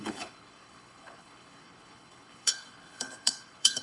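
A dull thump at the very start, then a metal teaspoon stirring coffee in a ceramic mug: from about two and a half seconds in, about five sharp ringing clinks of the spoon against the mug wall.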